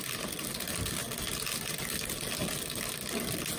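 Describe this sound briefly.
Grains of rice trickling and pattering inside a plastic water bottle, a dense run of small ticks.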